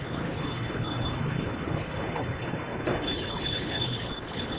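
Steady background noise of motor vehicles running, with a low hum. About two and a half seconds in there is a sharp click, followed by a high steady whine that lasts a little under two seconds.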